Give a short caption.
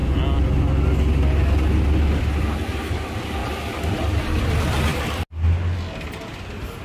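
A moving bus heard from inside the cabin: a heavy low rumble of engine and road noise that swells and eases.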